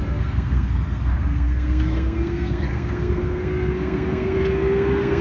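A motor's steady hum that starts about one and a half seconds in and slowly rises in pitch, over a low rumble.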